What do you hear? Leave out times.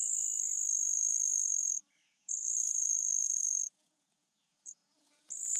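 A cricket trilling in regular bouts.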